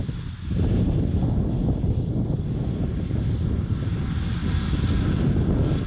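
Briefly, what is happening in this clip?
John Deere tractor pulling a trailed mower, engine and mower running steadily with a faint high whine, under heavy wind buffeting on the microphone.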